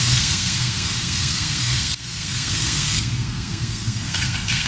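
Self-serve car wash pressure-washer wand spraying water with a loud hiss. The spray cuts off about two seconds in and comes back more weakly for about a second, over a low steady rumble.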